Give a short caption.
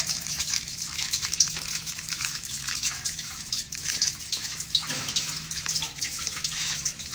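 Jet fuel draining from a Boeing 737's fuel-tank drain into a container: a steady splashing pour of liquid.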